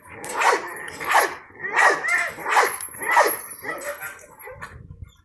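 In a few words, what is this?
dog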